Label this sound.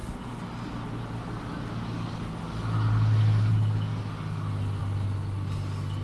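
motor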